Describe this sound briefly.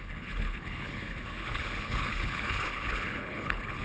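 Strong mountain wind buffeting the camera microphone: a steady rumbling rush that rises and falls with the gusts.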